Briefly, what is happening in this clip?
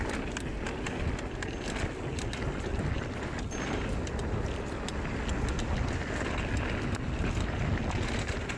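Trek Fuel EX 7 mountain bike riding fast downhill on dirt singletrack: tyres running over dirt and rock, the bike rattling in many small knocks, and wind buffeting the microphone.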